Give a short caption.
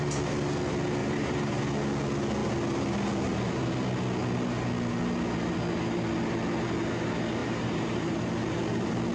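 Boeing 767 twin jet engines running at low power while it taxis, a steady droning hum.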